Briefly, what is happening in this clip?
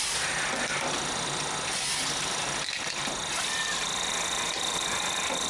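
Semi-automatic backlight module assembly machine running.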